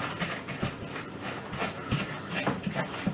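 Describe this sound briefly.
Hand whisk scraping and clicking against a bowl as it beats egg yolks into sugar. The mixture is thick and crumbly, and the sound is a quiet, irregular run of soft scrapes and taps.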